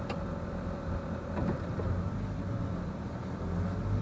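Truck engine running at low speed, heard from inside the cab while reversing into a parking spot, with a couple of faint clicks.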